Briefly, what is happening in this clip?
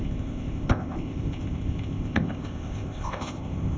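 Tractor engine idling steadily.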